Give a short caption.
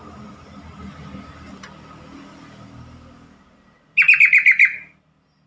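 Yellow-vented bulbul (trucukan) calling.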